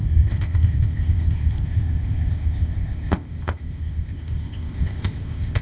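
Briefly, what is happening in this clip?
Old pickup truck's engine idling steadily with a low rumble.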